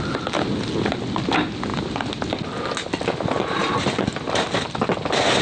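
Wood campfire crackling, with irregular sharp pops over a steady hiss.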